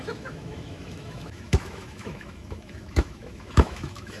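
Water splashing and sloshing in a swimming pool, with three sharp knocks about a second and a half, then half a second, apart.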